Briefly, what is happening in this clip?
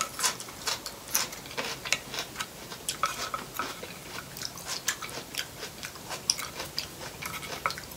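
A person chewing and smacking their lips while eating.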